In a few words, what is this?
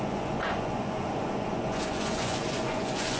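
plastic wrap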